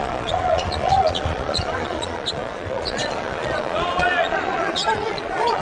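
A basketball dribbled on a hardwood court, with short, scattered high-pitched sneaker squeaks over the steady noise of an arena crowd.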